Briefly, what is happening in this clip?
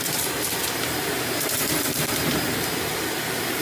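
Vacuum cleaner running steadily on carpet.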